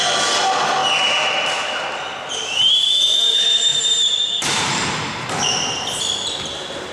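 Volleyball match in play: ball hits and thuds with voices, several long high squeaking tones, and a burst of noise about four and a half seconds in.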